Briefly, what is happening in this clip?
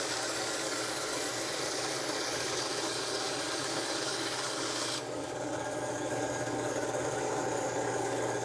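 Harbor Freight 9-inch benchtop bandsaw running, its blade cutting through a taped stack of fifteen Kydex sheets with a steady rasping over the hum of the motor. The high rasping eases and picks up again several times as the stack is fed through the cut.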